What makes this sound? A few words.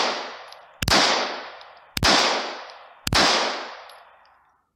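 pistol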